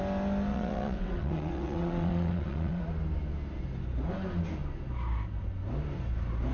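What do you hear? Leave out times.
Ford Escort RS2000's four-cylinder engine heard from inside the cabin, revving hard and climbing in pitch through the gears, with a sudden drop at each upshift.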